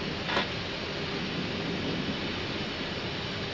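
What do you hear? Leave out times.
Steady in-flight cockpit noise of an Airbus A319 on approach.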